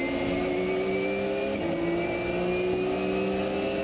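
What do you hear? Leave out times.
Porsche 997 GT3 Cup's flat-six engine heard loud inside the race car's cabin, pulling hard under full throttle with the pitch climbing slowly.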